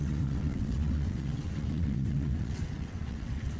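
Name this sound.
thunder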